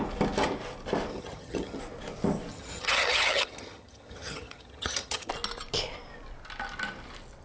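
Stainless-steel cocktail shaker being closed up with a few light metal clicks, then a short loud burst of rattling as the drink is shaken about two and a half seconds in, followed by a few softer clinks.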